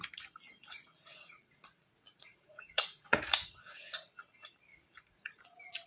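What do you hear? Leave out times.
Close-up chewing of dried pork: irregular wet mouth clicks and small crunches.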